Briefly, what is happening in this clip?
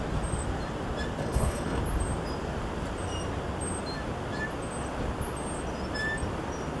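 Steady rush of water pouring through an opened canal-lock paddle (sluice).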